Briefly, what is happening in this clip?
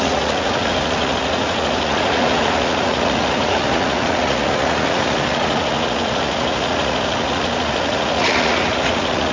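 City street traffic: car engines and tyres passing on the road.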